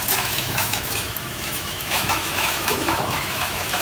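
Hot oil in a preheated karahi sizzling lightly, with many small scattered crackles and pops, as salt and crushed black pepper are sprinkled into it.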